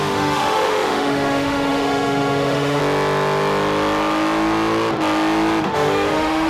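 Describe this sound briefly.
Naturally aspirated engine of a BMW E36 3 Series drift car revving in short bursts.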